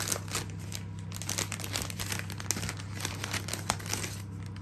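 Folded parchment cooking bag crinkling as hands handle and unfold it: irregular papery rustles and crackles.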